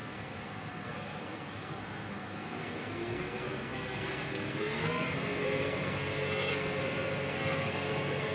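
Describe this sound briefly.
Steyr Profi 6125 tractor's diesel engine running steadily while pulling a reversible plough, heard from the cab.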